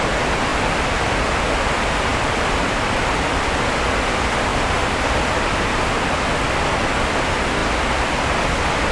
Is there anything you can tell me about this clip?
Soundscapes > Urban
WATRFall Dam with waterfall next to a water treatment facility, Lyckeby, Sweden
Recorded 18:21 08/04/25 Standing on a viewing point next to a waterfall going over a dam. This river infrastructure works as a power supply, a water source for a nearby water treatment building, and it even has a long ramp along a hill which allows fish to travel up the stream. The sound is mostly just the water cascading down, but sometimes there’s some faint traffic and bird sounds. Zoom H5 recorder, track length cut otherwise unedited.
Flow, Lyckeby, Waterfall